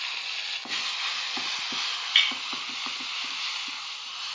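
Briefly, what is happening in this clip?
Tempering: panch phoron, bay leaf, garlic and black pepper sizzling in hot oil in a metal kadhai, with a metal ladle scraping and clinking against the pan as they are stirred.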